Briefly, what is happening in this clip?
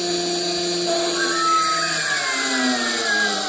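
Small DC-motor mini drill press drilling holes in a printed circuit board with a 1 mm bit.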